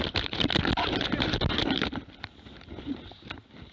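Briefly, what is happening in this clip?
Camera strapped to a dog moving through forest undergrowth: dense knocking, crackling and scraping as the mount rubs on fur and brushes through twigs and brush, broken by a few short lulls.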